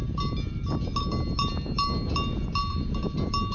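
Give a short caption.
A cowbell ringing over and over with one clear note as a cow grazes, over short tearing and chewing clicks of grass being cropped. A strong steady low rumble runs underneath.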